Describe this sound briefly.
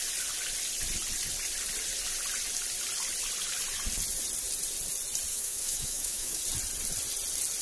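Steady rain falling: an even hiss with scattered heavier drops pattering.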